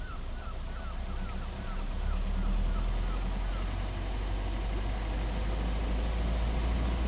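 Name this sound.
car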